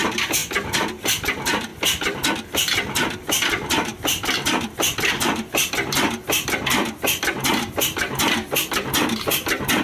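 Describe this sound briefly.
35 HP old Ruston Hornsby diesel engine running, its valve gear and rocker arms giving a fast, even metallic clatter.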